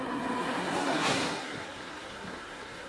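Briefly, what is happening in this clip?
BMW 3 Series saloon approaching on the road.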